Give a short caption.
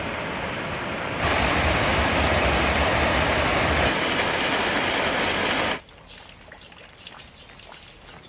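Steady rain.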